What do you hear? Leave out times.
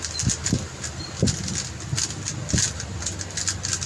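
A QiYi M Pro magnetic 3x3 speedcube being turned fast by hand: irregular flurries of quick plastic clicks and clacks as the layers turn, with a few soft knocks.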